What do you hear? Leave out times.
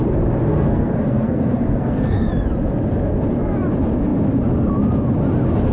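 Georgia Scorcher steel stand-up roller coaster train in motion, heard from the seat: a steady, loud rush of wind and wheel noise on the track.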